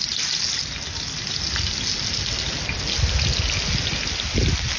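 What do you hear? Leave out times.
Hot oil sizzling and crackling in a wide pan as vegetables fry.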